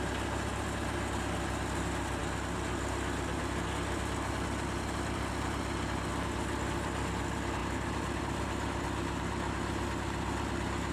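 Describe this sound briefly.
Kubota DC-93 combine harvester's diesel engine running steadily as the tracked machine crawls along.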